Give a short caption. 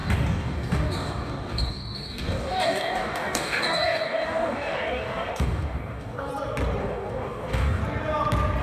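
Basketball being dribbled and bounced on a hardwood gym floor, a run of irregular thuds throughout, echoing in a large hall, with players' voices calling out.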